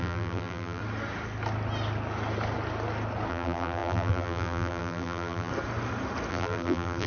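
Wind on the microphone and road noise from a bicycle being ridden along a paved road: a steady rushing with a low hum underneath, and one sharp click about six and a half seconds in.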